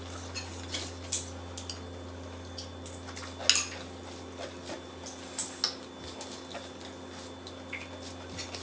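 Scattered light clicks and taps of a ceramic bowl and tableware being handled during a meal eaten by hand, the sharpest about three and a half seconds in, over a steady low hum.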